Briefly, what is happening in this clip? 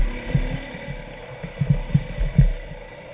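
Dirt bike engine running under way over rough ground.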